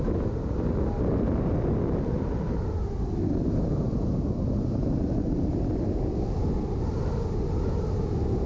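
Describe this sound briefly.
Loud, steady rush of airflow buffeting the microphone of a hang glider in flight, swelling and easing a little now and then.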